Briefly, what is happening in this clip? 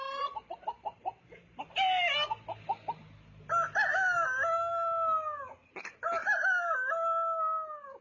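A man imitating animal calls with his voice, one after another.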